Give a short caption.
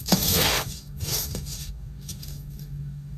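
Small metal jewelry pieces clicking and clinking as they are handled and set down.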